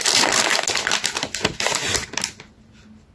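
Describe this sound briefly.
Foil Pokémon booster pack wrapper crinkling and tearing as it is ripped open and the cards are slid out.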